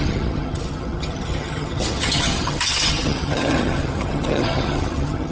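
Vinyl floor sheet being handled and slid over the floor: four short scraping swishes, each under a second apart, in the second half.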